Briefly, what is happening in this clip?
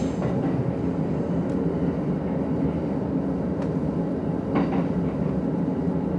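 Running noise heard inside an E231-series electric commuter train: a steady rumble of wheels on rail.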